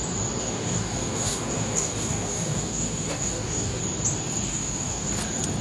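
Crickets trilling steadily in one even high-pitched note, over the low rustle of someone walking through brush.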